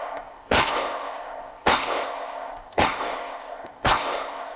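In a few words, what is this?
pistol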